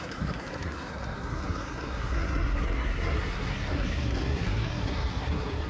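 A steady low rumble under faint background voices, growing a little louder about two seconds in.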